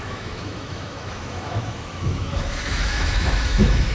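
Siku Control 32 John Deere RC model tractor driving, with a vehicle-like running sound that grows louder over the last second and a half, with a few knocks near the end.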